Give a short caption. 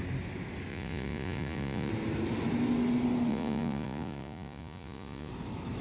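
A coach's engine runs as it pulls past and away.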